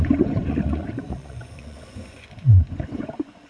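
Scuba regulator exhaust: a diver's exhaled breath bubbling out underwater in a low, gurgling rumble for about two seconds, with a short, louder low thud about two and a half seconds in.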